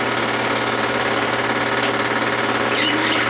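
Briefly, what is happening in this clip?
Film projector running.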